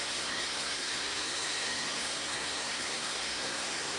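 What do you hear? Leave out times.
Handheld electric hair dryer running continuously, a steady hiss of blown air with a faint high motor whine, holding the same level throughout.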